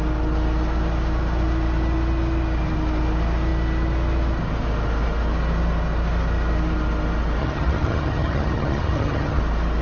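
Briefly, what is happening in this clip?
Universal U650 tractor's four-cylinder diesel engine running steadily under load while pulling a disc harrow, heard from inside the cab as a loud, even drone.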